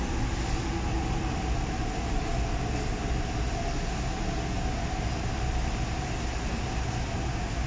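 Interior of an MTR East Rail Line R-Train electric train carriage running into a station: a steady rumble of wheels on the rails with a faint whine that sinks slightly in pitch.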